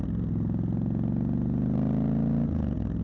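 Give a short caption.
Triumph Scrambler 1200 XC's 1200 cc parallel-twin engine running loud under the rider, its revs climbing and dropping back sharply several times as the bike pulls through city traffic, with steadier cruising in between.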